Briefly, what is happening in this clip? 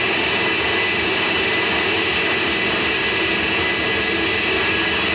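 Home-made band saw driven by a 4 kW spindle motor, running steadily with a constant whine over a noisy hum while it cuts a block of polystyrene.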